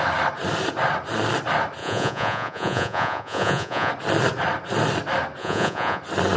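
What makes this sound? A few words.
panting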